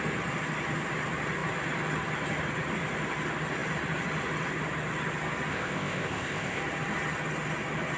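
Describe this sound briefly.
Heavy construction machinery running: a crane-hung vibratory pile hammer on steel sheet piles drones with a steady deep hum.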